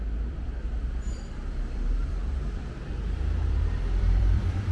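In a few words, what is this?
traffic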